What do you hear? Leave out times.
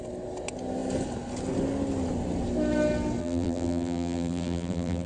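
Diesel railcar engines running as a train rolls slowly in and stops.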